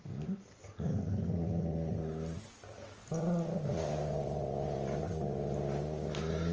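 German Shorthaired Pointer making her happy noises while another dog licks her ear: a couple of short rising squeaks, then two long, low, steady moans, the second about four seconds long. The sounds show she is content.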